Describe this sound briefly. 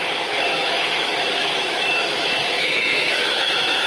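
Handheld hair dryer running steadily, a rush of air with a thin, steady high whine, blowing wet acrylic paint across a canvas.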